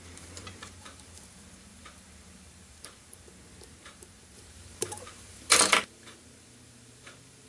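Small tools being handled at a fly-tying vise: faint scattered clicks and ticks over a low hum, with one louder, short, sharp sound a little before five and a half seconds in.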